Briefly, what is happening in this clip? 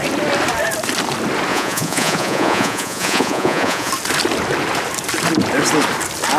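Dragon boat crew paddling in unison: the paddle blades catch and pull through the water in a steady rhythm of splashes over the wash of water along the hull.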